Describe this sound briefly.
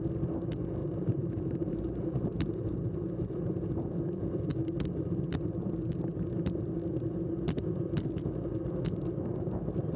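Road racing bicycles rolling at speed, heard from a camera on one of the bikes.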